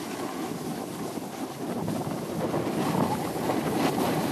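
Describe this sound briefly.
Snowboard sliding and scraping over packed snow during a run, mixed with wind on the phone's microphone.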